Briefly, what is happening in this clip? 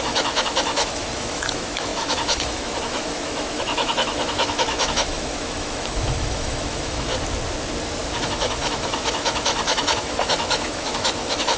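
Small dog panting rapidly and heavily in spells, with scattered sharp clicks: anxious stress panting from fear of a thunderstorm.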